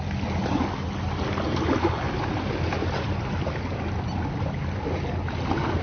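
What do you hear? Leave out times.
Small sea waves lapping and splashing against shoreline rocks: a steady wash of water noise with small irregular splashes.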